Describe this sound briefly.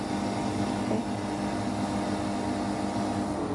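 Steady electric machine hum with a low drone.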